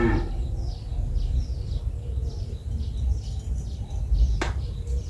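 A cow mooing once, a single call about a second long at the start, with small birds chirping throughout and a sharp click near the end.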